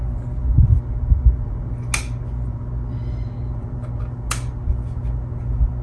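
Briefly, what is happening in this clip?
Plastic clicks of a borescope's detachable screen being fitted and locked onto its handle by a locking tab.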